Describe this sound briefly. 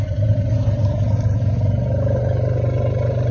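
A low, steady hum.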